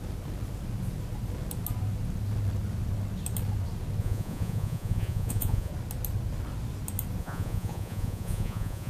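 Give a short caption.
Sharp button clicks of a computer pointing device, each a quick double tick of press and release, about seven of them at irregular intervals while a file is selected, right-clicked and copied. A faint steady low hum sits underneath.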